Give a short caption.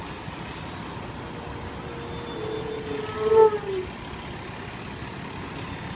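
Fire trucks rolling slowly past with their diesel engines running, sounding air-horn blasts.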